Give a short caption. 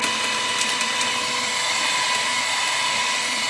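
Electric hand mixer running at low speed, its beaters whisking egg-and-sugar batter in a bowl, with a steady whine.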